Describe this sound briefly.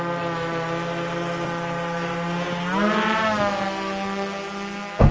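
Quadcopter drone hovering just after take-off, its propellers giving a steady whine made of several tones.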